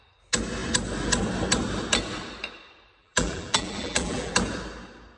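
Hammer striking an aluminium tube laid on a steel anvil, denting the tube in for bolt clearance: two runs of blows about two and a half a second, five and then four, each with a metallic ring.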